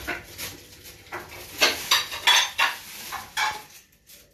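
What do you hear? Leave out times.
Kitchen dishes and metal utensils clinking and clattering as they are handled.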